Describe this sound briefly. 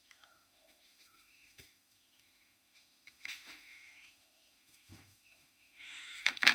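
Small handling noises at a workbench: a few scattered sharp clicks and a light knock.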